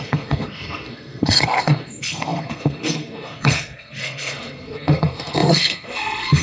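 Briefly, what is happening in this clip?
Dishes and cutlery clinking and knocking: several separate sharp knocks.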